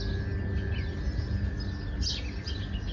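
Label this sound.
bird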